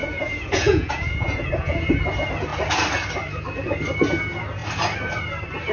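Metal clicks and scrapes of a screwdriver working on the brush holder of a disassembled starter motor, against a steady low hum. Short high calls repeat about once a second throughout.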